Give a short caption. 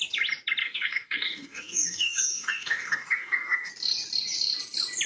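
Nightingale singing: rapid trills and runs of fast repeated notes, phrase after phrase with brief pauses between them.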